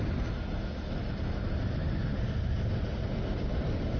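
Motorcycle riding at steady cruising speed: a steady low rumble of wind on the microphone mixed with engine and road noise.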